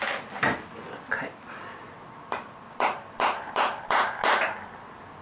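Hammer tapping a centre punch on a broken M6 bolt in a motorcycle engine casing, to mark its centre for drilling: six sharp metallic taps, about three a second, starting about halfway in, after a few soft knocks as the punch is set in place.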